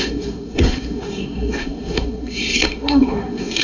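Yu-Gi-Oh trading cards being flipped through by hand, mostly quiet, with a few sharp card clicks: one about a second in and two more near the end.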